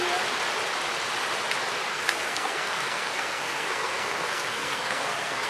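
Flowing river water: a steady, even rush of moving water.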